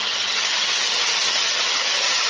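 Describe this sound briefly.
HO scale model freight cars rolling along the track, a steady rushing hiss of small metal wheels on rail.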